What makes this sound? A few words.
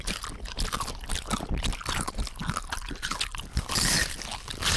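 food crunching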